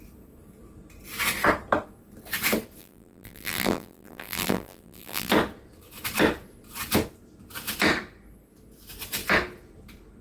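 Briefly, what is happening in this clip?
Kitchen knife slicing a peeled apple into thin slices on a wooden cutting board, each cut ending in a sharp tap of the blade on the board. A few faint knocks come first.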